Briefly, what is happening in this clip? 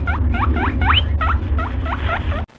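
Looped background audio.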